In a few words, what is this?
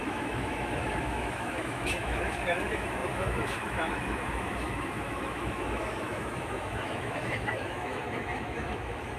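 train coach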